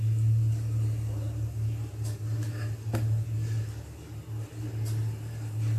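A steady low hum that wavers slightly in loudness, with a single sharp click about two and a half seconds in.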